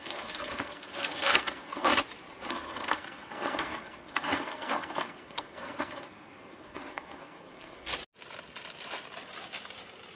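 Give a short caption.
Dry leaf thatch rustling and crackling as bundles are handled and tucked over a bamboo roof frame.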